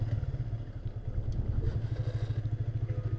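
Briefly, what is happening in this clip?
Motorcycle engine running at low speed under the rider, a rapid even pulsing.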